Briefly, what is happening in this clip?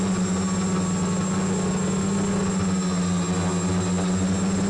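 Quadcopter's four Turnigy D2830 1000KV brushless motors and propellers humming in flight, the pitch wavering slowly up and down as the motor speeds are adjusted, with a steady high whine above it. Heard from a camera mounted on the drone's frame.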